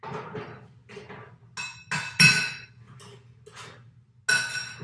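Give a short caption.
Irregular clattering clinks and knocks, a dozen or so scattered strikes, several with a brief glassy or metallic ring.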